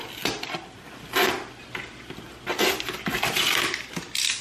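Irregular knocks, clatters and rustles of things being handled, with a busier stretch a little past the middle.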